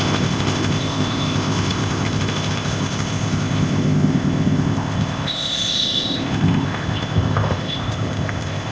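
Motorcycle engine idling steadily, with a brief high-pitched tone about five and a half seconds in and the level dropping slightly soon after.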